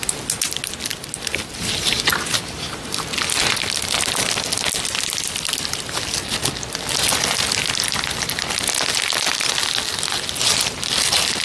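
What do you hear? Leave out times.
Clear slime packed with small beads being squeezed, pressed and stretched by hand.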